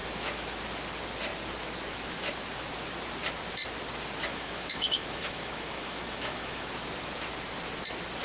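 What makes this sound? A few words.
Geiger counter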